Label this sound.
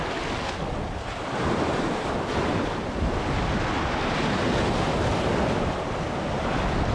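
ocean waves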